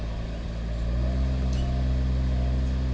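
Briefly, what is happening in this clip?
Tractor engine running steadily as it drives a boom sprayer.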